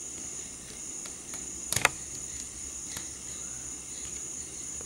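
Precision screwdriver working a small screw out of a phone's back case: faint ticks, and a sharp double click about two seconds in. A steady high-pitched tone runs underneath.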